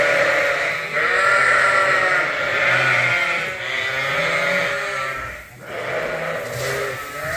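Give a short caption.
A flock of hungry Suffolk sheep bleating over one another, calling for feed that has not yet come.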